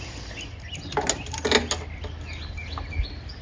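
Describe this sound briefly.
Scattered light clicks and taps of a hand wrench working the engine bolts of an ATV, with birds chirping faintly in the background.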